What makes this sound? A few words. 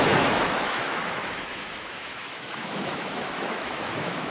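ocean surf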